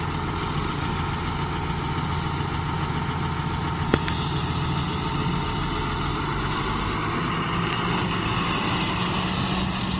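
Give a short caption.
John Deere 6930 Premium tractor's six-cylinder diesel engine running steadily as the tractor is driven.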